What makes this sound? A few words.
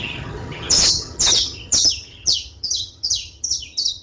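canary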